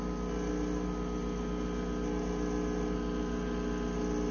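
Rancilio Silvia espresso machine's vibratory pump running steadily mid-extraction, about twelve to sixteen seconds into the shot. A steady, even hum.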